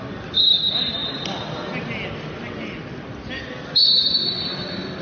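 Referee's whistle blown twice in a gym: a shrill, steady blast about half a second in lasting nearly a second, and a louder, longer one about four seconds in, over the murmur of the crowd.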